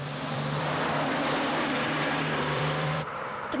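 A bus driving along a road: its engine runs with a steady low hum under heavy road noise. The sound cuts off abruptly a little after three seconds.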